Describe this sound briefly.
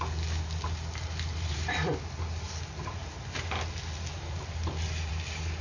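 Food sizzling in a frying pan as it is stirred.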